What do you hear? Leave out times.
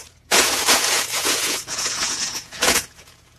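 Thin plastic polybags and the plastic packets of boxers crinkling and rustling as they are handled, in irregular bursts with short pauses, and a few sharp taps as packets are set down.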